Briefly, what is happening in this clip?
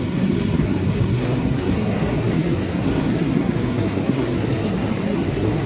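R160 New York City subway car running at speed, heard from inside the car: a loud, steady rumble of wheels on rail, with a few faint clicks.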